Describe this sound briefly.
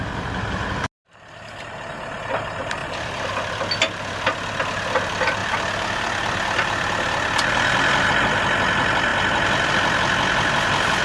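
Toyota four-wheel drive's engine running hard as it tries to drive through deep mud, with wheelspin throwing mud and water.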